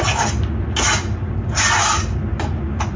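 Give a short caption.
A utensil scraping and stirring batter in a mixing bowl.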